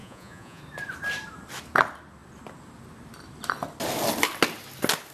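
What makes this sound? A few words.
skateboard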